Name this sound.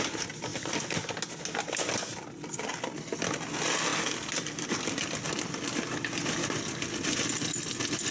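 coffee grinder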